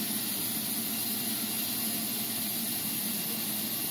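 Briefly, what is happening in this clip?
Horizontal band sawmill cutting lengthwise through a log as the carriage feeds it past the blade: a loud, steady whirring noise from the blade and machinery.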